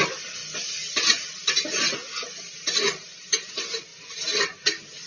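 Metal spoon stirring rice and lentils into a spice masala in a pressure cooker, scraping against the pot in irregular strokes over the sizzle of the hot oil.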